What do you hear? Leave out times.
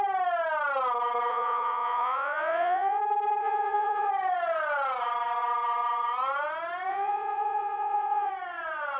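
Mobile siren on a fire brigade van sounding the Swiss general-alarm signal in a siren test.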